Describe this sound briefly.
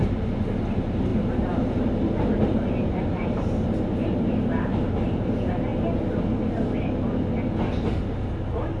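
Mizushima Rinkai Railway MRT300 diesel railcar running along the line, a steady engine and running noise with irregular sharp clicks from the wheels.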